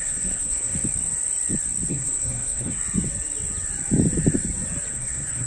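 Evening outdoor chorus: a steady high-pitched insect trill, with crows cawing faintly now and then. Low irregular thumps on the microphone are loudest about four seconds in.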